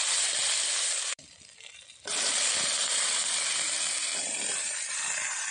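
Leaves and vegetable pieces sizzling hard in hot mustard oil in an iron kadai, with a steel spatula scraping the pan. The hiss breaks off suddenly about a second in for under a second, then resumes.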